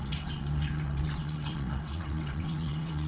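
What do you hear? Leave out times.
Occasional light metallic clinks and taps of hand tools on the motorcycle's exhaust, a few of them ringing briefly, over a steady low hum.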